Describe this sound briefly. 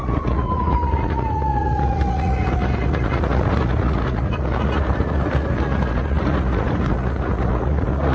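Wind buffeting the microphone on a moving vehicle, a steady low rumble.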